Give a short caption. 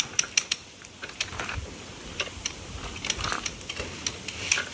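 Scattered light clicks and taps from a drill mixer, stopped, and its mixing paddle being handled in a bucket of mix.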